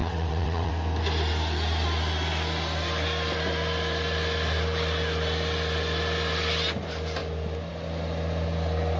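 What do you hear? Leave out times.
Bobcat S300 skid steer's diesel engine running steadily under hydraulic load while its grapple saw handles logs, with a few sharp knocks.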